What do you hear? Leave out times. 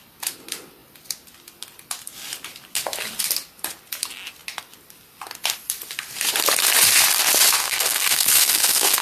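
Clear plastic bags of diamond-painting resin drills crinkling as they are handled.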